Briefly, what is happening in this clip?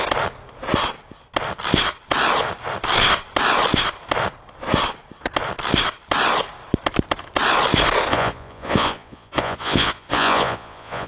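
Figure skate blades on ice: sharp taps and clicks mixed with short scraping strokes in an uneven rhythm.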